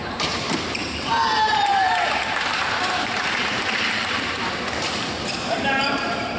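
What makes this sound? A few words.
badminton racket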